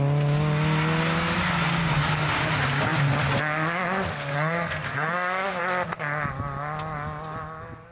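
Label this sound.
rally car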